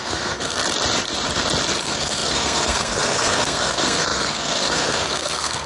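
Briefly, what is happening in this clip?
Plastic mailer bag crinkling and rustling as it is opened by hand and a plastic-wrapped item is pulled out, with many small sharp crackles.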